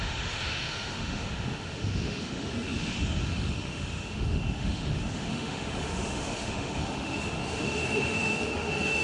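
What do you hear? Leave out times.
Twin turbofan engines of an Embraer KC-390 military transport running at low power while it taxis.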